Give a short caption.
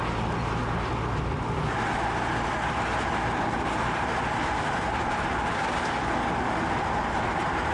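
Mercedes-AMG EQE 53 electric sedan driving on the road: steady road noise with a low hum.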